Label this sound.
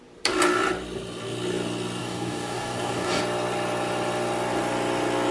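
espresso machine pump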